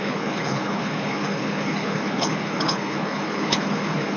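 A handful of short computer mouse clicks, two in quick succession near the middle, over a steady microphone hiss with a faint hum.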